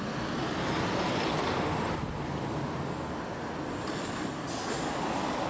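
A Toden Arakawa Line tram running slowly toward the listener, its wheels rumbling on the rails with a little clatter. The rumble swells about half a second in and again about four and a half seconds in.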